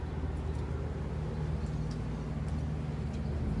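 Steady low rumble of road traffic, with a constant low hum under it.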